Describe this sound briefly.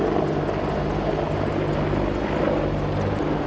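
Several AH-64D Apache attack helicopters running, their rotors and twin turboshaft engines making a loud, continuous drone with slowly gliding tones as they fly by.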